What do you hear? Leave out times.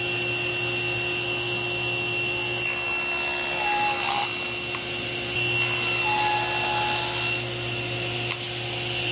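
Table saw running steadily with a constant hum and whine, its blade crosscutting walnut and maple boards several times; each cut adds a hissing rasp on top of the motor.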